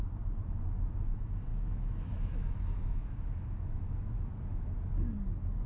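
Car driving: a steady low rumble of engine and road noise.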